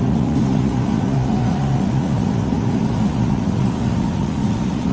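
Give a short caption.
Motorboat engines running steadily at high planing speed, a constant droning hum, over the rush of water and spray along the hull and wind noise.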